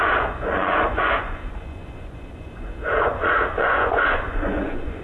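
Marker scratching back and forth on paper while colouring in, in two runs of quick strokes, about three a second, with a pause between them.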